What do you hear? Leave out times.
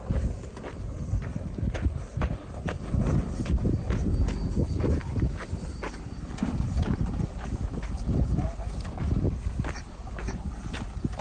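Footsteps crunching on a dry, rutted dirt track, a steady run of irregular knocks.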